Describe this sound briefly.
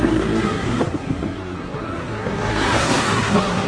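Street traffic: a motor vehicle engine running.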